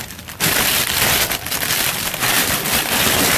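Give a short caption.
Clear plastic poly bag crinkling and rustling as a handbag is worked out of it. The sound comes in fits and starts.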